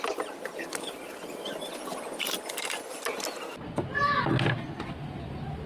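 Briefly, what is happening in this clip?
Light clicks and knocks of wooden pieces being handled on a saw table.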